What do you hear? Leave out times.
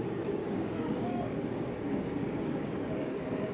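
Steady din of a large procession moving along a street: a continuous mix of many voices and movement.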